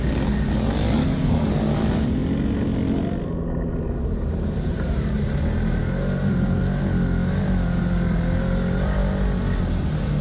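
ATV engine running under way on a muddy trail, its pitch rising and falling with the throttle.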